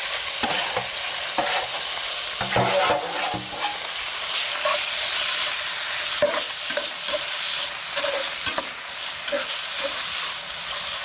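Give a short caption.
Chicken hearts and garlic sizzling in a hot skillet on a grill.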